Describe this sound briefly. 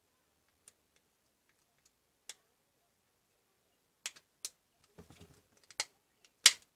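Sharp plastic clicks and snaps from the housing of a Dremel 3000 rotary tool being worked open by hand, about eight clicks spread irregularly.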